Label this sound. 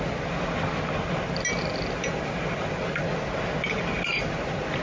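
spoon and mug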